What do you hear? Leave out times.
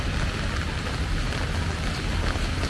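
Steady rain falling on a wet street, with a low rumble underneath.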